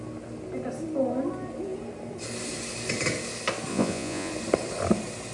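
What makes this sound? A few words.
frying food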